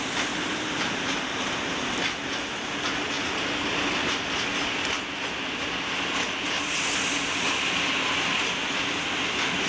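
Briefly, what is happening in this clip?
Freight train rolling past close by: a locomotive's steady engine hum, with a long line of hopper wagons rumbling and clattering over the rail joints.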